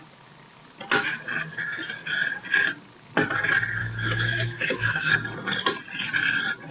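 A metal spoon stirring and scraping around a bowl of jelly mix that is dissolving, in two spells of a few seconds with a short pause between, with a sharp tap of the spoon against the bowl about a second in and lighter taps later.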